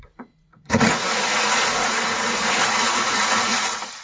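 Yato YT-82902 12-volt cordless electric ratchet running under power, driving a bolt. Its motor and gears whir loudly and steadily from about a second in for about three seconds, stopping near the end.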